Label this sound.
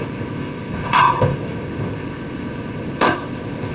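bowl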